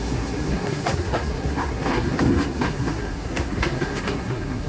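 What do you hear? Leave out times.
1944 PCC streetcar running along the track, heard from inside the car: a steady rumble of steel wheels on rail with frequent irregular clicks and clacks.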